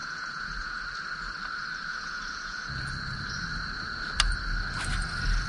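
Steady chorus of insects, crickets or similar, trilling in two steady high tones. About halfway through a low rumble comes in, with a couple of sharp knocks or clicks near the end.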